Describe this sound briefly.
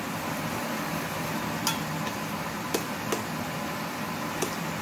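Steady hum of a running kitchen appliance.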